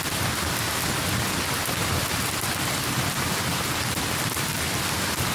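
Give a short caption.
Steady rain hiss mixed with a crackling log fire, the fire giving scattered, irregular sharp crackles and pops over the even sound of rain.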